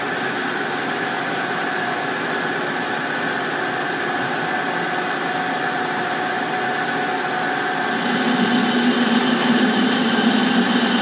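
Metal lathe running while its tool turns down the end of a vise handle. The sound is steady and grows louder, with a low hum added, about two-thirds of the way through.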